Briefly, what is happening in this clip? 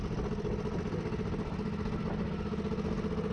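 Engine of a motorized outrigger fishing boat (bangka) running steadily under way, a loud, even drone.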